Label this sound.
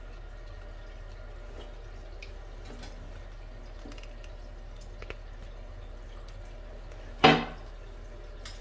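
knock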